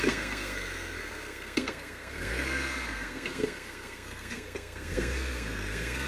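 Off-road vehicle engine labouring at low revs as it crawls over a dirt hump, revving up twice, with a couple of sharp knocks early on.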